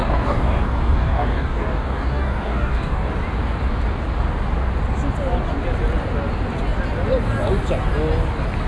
Binaural recording of Astoria metro station
recorded with Soundman OKM + Sony D100
sound posted by Katarzyna Trzeciak
11 June 2017, ~14:00